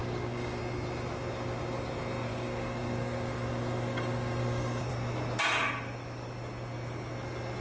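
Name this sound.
electric hum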